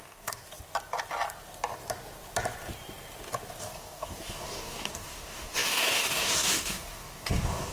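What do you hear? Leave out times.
Aluminium 3D-printer frame parts being handled and fitted together.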